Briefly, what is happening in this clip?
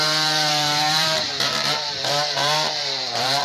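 A small engine running at high, steady revs, its pitch sagging and picking up again a few times, over a steady rushing noise.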